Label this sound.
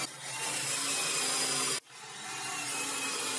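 woodworking tool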